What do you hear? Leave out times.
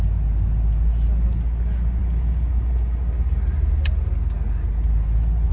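Car cabin noise while driving on a highway.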